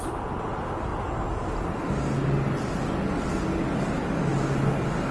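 Steady rumbling background noise of an underground transit station, with a low hum that comes in twice.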